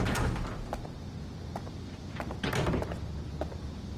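Wooden door being opened, loudest in the first half-second, then a second, quieter noise about three seconds in.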